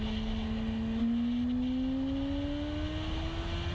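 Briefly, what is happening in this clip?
Yamaha sport motorcycle engine accelerating through the gears.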